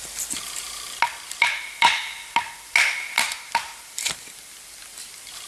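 Batoning a knife to split kindling: a wooden baton strikes the knife's spine seven times in quick succession, each hit with a short metallic ring from the blade, then one lighter knock.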